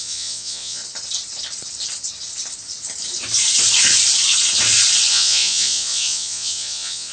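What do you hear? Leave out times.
Boiled eggs sizzling in hot oil in a metal kadai, a steady frying hiss full of fine crackles.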